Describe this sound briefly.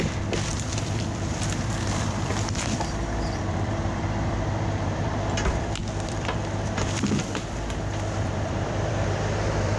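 Chainsaw cutting a dead pine, loud, with a few sharp cracks.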